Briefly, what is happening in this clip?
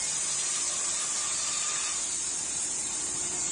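Automatic CNC contour saw running steadily, its narrow blade cutting curves through a stack of wooden blanks, with a constant high whine and hiss; the whine shifts slightly in pitch a few times as the cut goes on.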